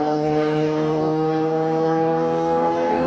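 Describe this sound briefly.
Kawasaki ZX-10R's inline-four engine running at steady road speed.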